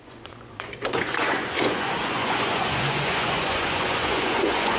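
A few clicks of a door latch and handle about a second in as a glass-paned French door opens, then a steady rushing noise from outside that stays at the same level.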